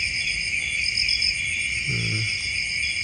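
Night insect chorus: several high, steady trills at different pitches layered together, one of them swelling and fading every couple of seconds. A brief low human voice sounds about two and a half seconds in.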